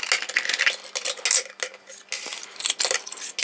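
Hard plastic parts of a batter mixer-dispenser clicking, knocking and rattling as it is taken apart by hand, with small parts set down on a stone countertop. The clicks come irregularly, several a second.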